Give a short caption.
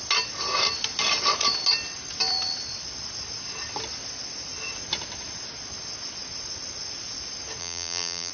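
Steady high-pitched chirring of insects, with short clinks and knocks.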